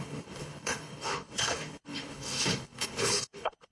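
A few separate clicks and knocks of a metal spoon being handled against a stainless steel saucepan, the sharpest one about one and a half seconds in.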